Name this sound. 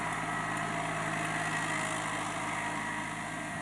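tractor engine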